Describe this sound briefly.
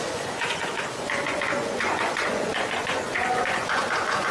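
Typing on an Epomaker TH96 mechanical keyboard: a continuous, uneven stream of quick keystroke clicks.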